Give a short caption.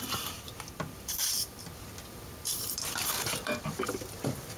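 Air chisel hammering on a stuck stabilizer-bar-to-lower-control-arm bolt, driving it out as it starts to move.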